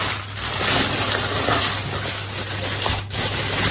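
Aluminium foil crinkling and rustling as hands press and fold a sheet over a roasting tray. It breaks off briefly a little after three seconds in.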